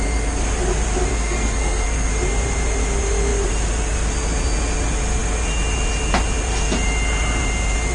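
Steady low hum and hiss of room noise, with two faint clicks about six and six and a half seconds in.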